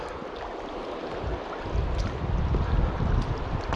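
Flowing river water with wind buffeting the microphone, the low rumble growing louder about halfway through.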